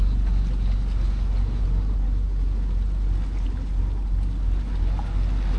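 Boat engine running with a steady low rumble as the boat moves along.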